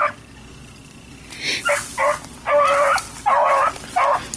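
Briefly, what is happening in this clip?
A pack of beagles baying on a trail: one short bark.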